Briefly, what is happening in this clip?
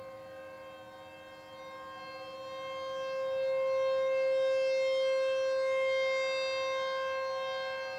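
Outdoor civil-defense warning siren sounding a steady tone at one pitch.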